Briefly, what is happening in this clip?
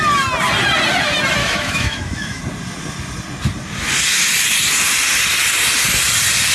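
Steam locomotive pulling away with its cylinder drain cocks open.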